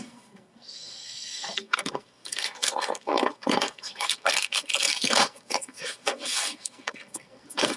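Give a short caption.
Cardboard door of an advent calendar box being pushed in and torn out along its perforations, with the box handled and shifted: irregular crackling and tearing of cardboard.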